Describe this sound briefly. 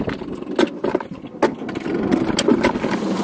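A steel shovel scraping and chinking through stony soil, with many irregular sharp clicks of stones.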